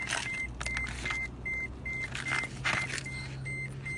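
A car's warning chime beeping evenly, about two and a half beeps a second, over the steady low hum of the car's running engine, and stopping near the end. A few sharp knocks come through, the loudest about three seconds in.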